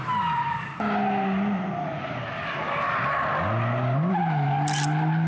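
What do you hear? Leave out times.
Drift car engine revving hard, its pitch swinging up and down as the throttle is worked through the slide, over the screech of tyres skidding.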